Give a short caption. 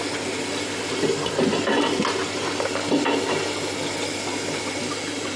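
Hotpoint Ultima WT960 front-loading washing machine on its final rinse with an empty drum: water sloshing and splashing as the drum turns, over a steady hiss, with occasional knocks.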